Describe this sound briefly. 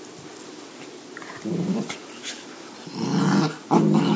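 Dachshunds growling in play, in short bursts that come in clusters of two or three.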